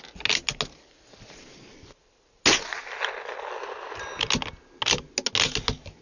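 Bolt-action .22 LR rifle (Bergara B14R) firing hot, high-velocity Remington Target ammunition: a few sharp metallic clicks of loading, then one sharp shot about two and a half seconds in, the loudest sound. It is followed by a quick run of metallic clicks as the bolt is worked to chamber the next round.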